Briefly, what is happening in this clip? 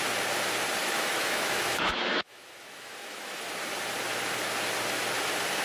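Steady hiss of static on a light aircraft's cockpit radio and intercom audio, with a faint low engine drone beneath.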